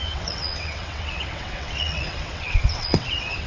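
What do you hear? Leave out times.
Golf club striking bunker sand on a greenside bunker shot.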